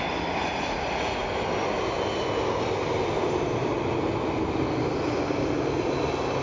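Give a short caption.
China Airlines Airbus A330-302's twin General Electric CF6 turbofan engines at takeoff thrust as the jet rolls and rotates: a loud, steady jet rumble with high whining tones.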